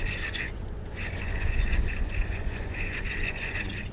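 Baitcasting reel being cranked to bring in a hooked fish: its gears give a high, finely ticking whir in spells, with short pauses where the cranking stops, about a second in and again near the end. A steady low rumble runs underneath.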